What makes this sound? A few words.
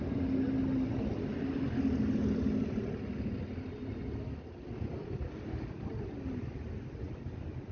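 bus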